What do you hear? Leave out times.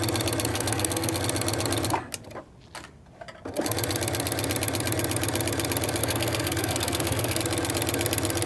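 Sewing machine stitching at a steady, fast rate.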